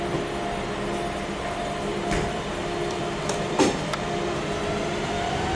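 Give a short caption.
DB Regio class 440 (Alstom Coradia Continental) electric multiple unit pulling slowly into a station platform: a steady electric whine from its traction equipment over a low rumble.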